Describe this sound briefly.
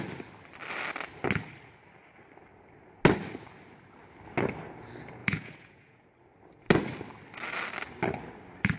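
World Class 'Future Warrior' 500-gram consumer firework cake firing one shot at a time.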